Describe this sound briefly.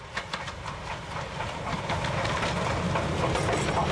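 A steam locomotive hauling a passenger train approaches and passes close by, its wheels clicking over the rail joints.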